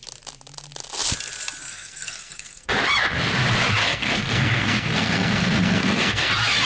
Make Noise Listening Exercises Reel 1
Formatted for use in the Make Noise Morphagene.
acousmatic, field-recording, mgreel, morphagene